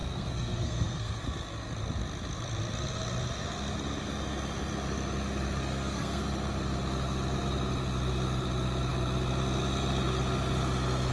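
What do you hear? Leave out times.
Kubota M6040SU tractor's diesel engine running steadily while pulling a rotary tiller through a wet rice paddy.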